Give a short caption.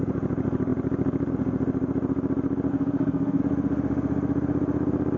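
Triumph Scrambler 1200 XE's 1200 cc parallel-twin engine running while the motorcycle is ridden, its note falling and rising again several times as the throttle eases off and picks back up.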